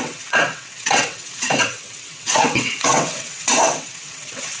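Metal spatula scraping and stirring egg fried rice around an aluminium kadai, about two strokes a second, with the rice frying in the pan underneath; the strokes stop about four seconds in.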